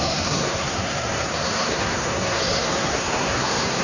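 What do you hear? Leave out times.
Steady rushing noise of flowing floodwater, its tone shifting a couple of times along the way.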